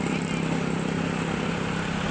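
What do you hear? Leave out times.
Motorcycle engine running while riding.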